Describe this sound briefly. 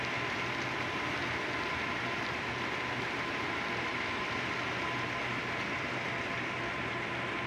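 Biscuit production line machinery, cooling conveyors and a biscuit stacking machine, running steadily: a constant mechanical hum with a faint whine over a busy clatter.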